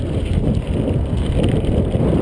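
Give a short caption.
Mountain bike rolling over a dirt singletrack: tyre noise on the dirt and the bike rattling, with wind on the microphone.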